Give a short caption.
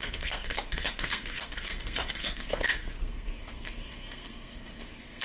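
Tarot deck being shuffled by hand.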